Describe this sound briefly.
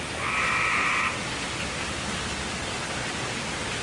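Steady rush of water falling down a stone fountain cascade.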